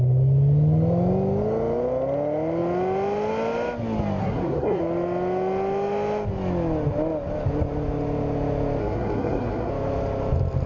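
1992 Ferrari 348ts V8 through a Nuvolari aftermarket exhaust, accelerating: the note climbs in pitch for about four seconds, dips sharply, climbs again, dips a second time around the middle, then holds a fairly steady pitch as the car cruises.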